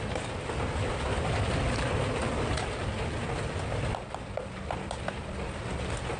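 A hand handling a plastic action figure on sand, giving a few small sharp clicks, one about two and a half seconds in and four more close together near the middle, over a steady rushing background noise.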